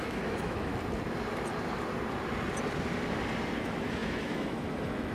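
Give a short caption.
Trams rolling through a track junction: steel wheels clattering over the points and crossings with sharp clicks and a faint squeal.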